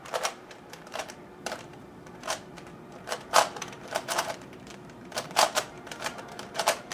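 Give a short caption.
Rapid plastic clicking and clattering of a FII 3x3 speed cube, lubricated with shock oil, being turned one-handed in bursts of fast turns with short pauses between them.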